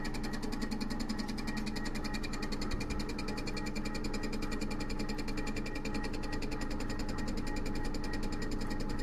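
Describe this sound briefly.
TOS milling machine face-milling the deck of a Volvo six-cylinder aluminium cylinder head: the cutter's teeth give a fast, continuous chatter over the machine's steady running whine. It is a deeper pass of about 20 thou to clean up the warped, pitted head face.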